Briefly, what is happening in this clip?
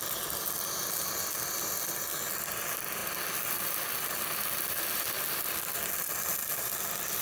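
Butane gas torch flame running with a steady rushing hiss as it melts and sets fire to a plastic toy lorry.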